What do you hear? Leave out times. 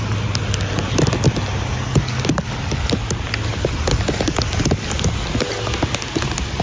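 Raindrops ticking irregularly and rapidly on the plastic bag wrapped around the phone, over a steady hiss of rain and wet traffic.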